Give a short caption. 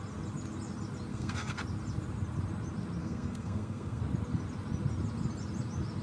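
Outdoor background of high, rapid insect chirping over a steady low hum.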